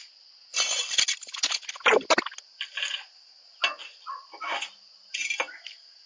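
Irregular clinks, scrapes and knocks of a metal utensil working in a frying pan, and of the pan being lifted while the charcoal fire beneath is tended, over a steady high insect chirr.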